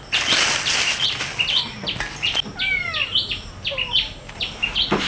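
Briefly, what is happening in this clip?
Birds chirping and calling in quick, repeated high notes, with two louder stretches of rustling.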